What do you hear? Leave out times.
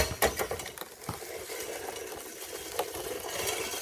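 Footsteps crackling through dry leaves on asphalt. After a break, a wheeled machine starts with a loud burst and runs steadily, pushing through the leaves.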